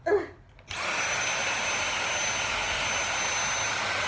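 Dyson cordless stick vacuum switched on about a second in, then running steadily: a loud rush of suction with a high motor whine over it.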